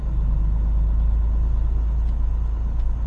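Semi truck's diesel engine and cab noise heard from inside the cab while driving: a steady low rumble that dips briefly about a third of half a second in.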